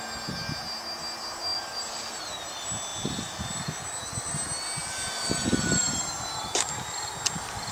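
Electric motor and propeller of a HobbyKing Tundra RC plane whining high and steady from a distance, the pitch dropping about two seconds in as the throttle eases. Irregular low rumbles of wind on the microphone run underneath, and two short clicks come near the end.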